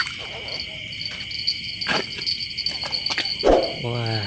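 Crickets chirring in a steady, high-pitched night chorus, with scattered clicks and one sharp knock about three and a half seconds in.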